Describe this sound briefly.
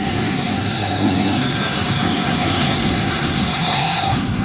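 Electric motors and geartrains of radio-controlled scale crawler trucks whining as they crawl, rising and falling with the throttle.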